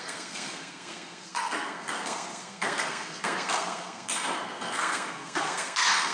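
Table tennis ball being hit by bats and bouncing on the table during a rally: sharp clicks at uneven gaps of about half a second to a second and a half, each with a short echo from the hall.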